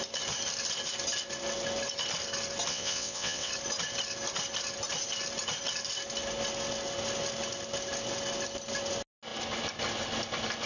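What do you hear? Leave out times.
Belt-driven flywheel heading press running, its ram striking steel rod blanks in the die in a rapid, steady metal clatter as bolt heads are formed, with loose rods clinking against the iron.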